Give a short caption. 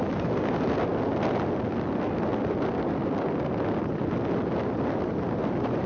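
Steady wind rushing over the microphone of a moving motorcycle, with road and engine noise underneath.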